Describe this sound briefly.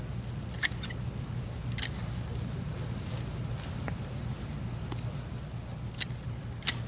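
Hands and a small metal hand tool digging through dry mulch and soil around a sweet potato hill: rustling and scratching with a few sharp crackles and snaps.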